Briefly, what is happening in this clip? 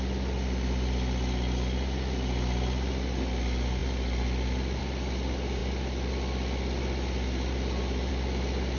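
Kubota L48 tractor-loader-backhoe's diesel engine running steadily while the backhoe is worked, the pitch shifting only slightly.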